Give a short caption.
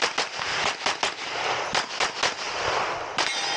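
Rapid 9mm pistol fire from a Canik METE SFT Pro during a USPSA stage run.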